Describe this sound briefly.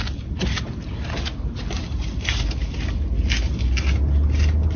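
Tent being pitched by hand: soft rustles and short, irregular clicks and scrapes as a tie is pulled through and fastened.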